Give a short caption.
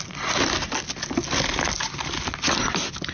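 Nylon webbing strap on a folded camping wagon being pulled and cinched tight through its plastic buckle.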